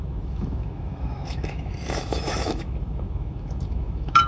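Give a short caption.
Someone eating borscht.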